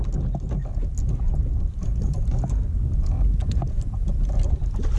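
Wind buffeting the action camera's microphone, a loud, unsteady low rumble, with scattered light clicks and taps through it.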